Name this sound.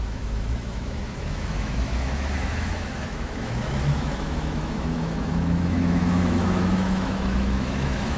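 traffic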